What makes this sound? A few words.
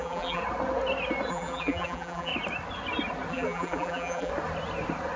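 bird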